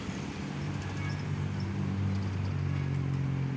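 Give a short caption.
Busy road traffic passing: cars and motorcycles going by.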